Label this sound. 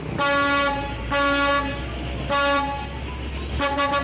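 truck horn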